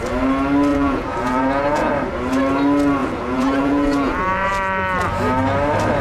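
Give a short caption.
Cow-like mooing in a quick run of about ten short calls, each rising and falling in pitch, used as the voice of a cow-masked character and subtitled as his speech.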